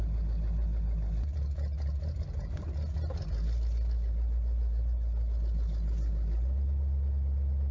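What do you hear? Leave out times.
1946 Willys' four-cylinder engine running while driving, a loud low rumble.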